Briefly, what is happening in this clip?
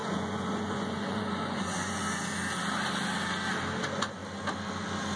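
Diesel engines of logging machines, a skidder and a knuckleboom loader delimbing pine stems, running steadily, with a few faint knocks.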